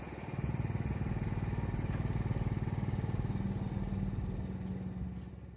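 Engine of construction machinery running with a rapid pulsing beat, louder from about half a second in.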